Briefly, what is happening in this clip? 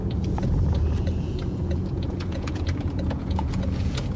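Steady low rumble of a car heard from inside the cabin, with faint scattered ticks.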